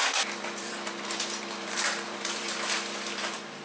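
Plastic food tray of raw chicken wings being handled: a few crackly clicks at the start and a single light knock about two seconds in, over a steady low electrical hum.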